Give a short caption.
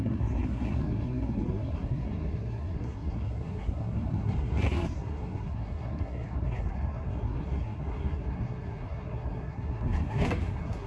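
Steady low rumble of a city bus's engine and tyres heard from inside the cabin while it drives along.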